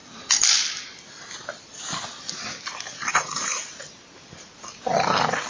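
Dogs rooting in deep snow: soft, scattered scuffling noises, with one sharp snap about half a second in that is the loudest sound.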